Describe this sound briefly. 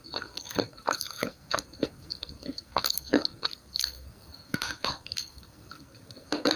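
Slate pencil bitten and chewed close to the microphone: irregular crisp crunches and snaps.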